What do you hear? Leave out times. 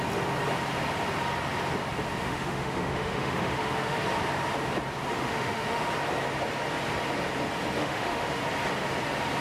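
A Kominato Railway diesel railcar running along the line, heard from inside: a steady engine drone under wheel-on-rail rumble and hiss.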